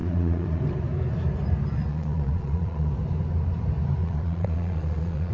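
Steady low rumble of road and tyre noise inside a moving BYD Alexander Dennis Enviro200EV battery-electric single-decker bus, with no engine note.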